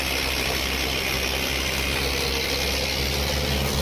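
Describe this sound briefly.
Eicher 557 and Swaraj 855 tractor diesel engines running hard in a tochan tug-of-war pull.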